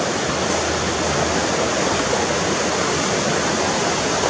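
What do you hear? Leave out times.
Steady, even rushing hiss that holds level throughout.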